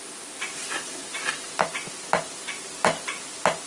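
Four sharp, separate clicks in the second half, unevenly spaced about half a second apart, over faint room tone with a few softer ticks earlier.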